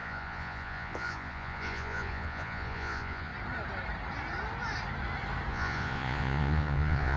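A huge flock of snow geese calling all at once, a dense, continuous chorus of honking. A low hum grows louder over the last couple of seconds.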